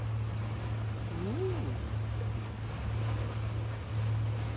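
Motorboat engine running steadily as a low drone, with water and wind noise around it. A brief voice sound is heard about one and a half seconds in.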